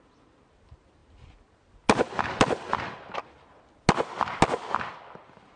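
Gunshots: two shots from an AR-style carbine about half a second apart, then about two seconds later two pistol shots about half a second apart. Each crack rings out and dies away over about a second.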